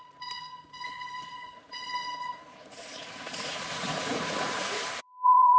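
Mountain bikes ploughing through a shallow creek crossing: a rush of splashing water that builds and then cuts off suddenly about five seconds in, followed by a loud, short edited-in bleep tone. Before the splash, a thin steady high squeal sounds in three short pulses.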